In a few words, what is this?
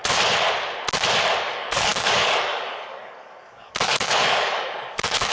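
gunshot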